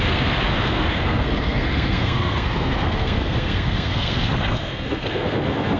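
Wooden roller coaster train running at speed, its rumble on the wooden track mixed with heavy wind rushing over an on-ride microphone. A rider's faint falling yell comes in about two seconds in.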